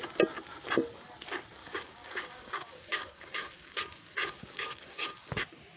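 Steel spatula scraping and knocking against a kadai while mashing thick boiled moong dal, in a steady rhythm of about two to three strokes a second.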